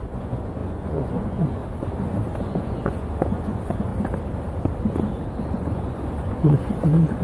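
Outdoor garden ambience: soft, irregular footsteps of someone walking on a dirt path, with faint voices of people nearby, a little louder near the end.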